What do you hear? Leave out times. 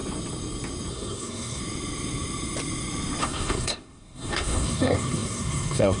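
Coleman Triton propane camp stove burner, just lit, running with a steady hiss.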